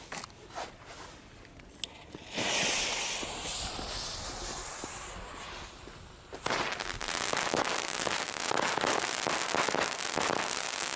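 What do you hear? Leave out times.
Multi-tube consumer firework cake firing.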